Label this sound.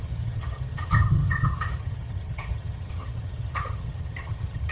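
keyboard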